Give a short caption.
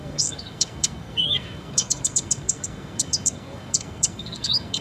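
Male Van Hasselt's sunbird (kolibri ninja, green-crowned type) singing: rapid, high, thin chirps, ticks and short trills in spells with brief gaps.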